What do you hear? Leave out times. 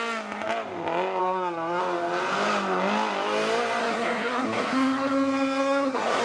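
Rally-prepared small hatchback race cars, a Renault Clio Mk1 among them, driven flat out through hairpin bends. The engines rev hard, the pitch climbing through each gear and dropping at each shift or lift, over and over.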